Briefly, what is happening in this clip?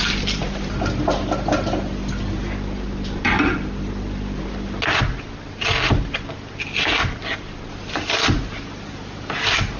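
Chef's knife slicing garlic cloves on a wooden cutting board.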